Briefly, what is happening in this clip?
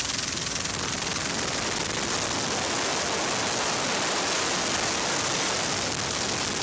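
Helicopter in low flight heard from inside the cabin with the side door open.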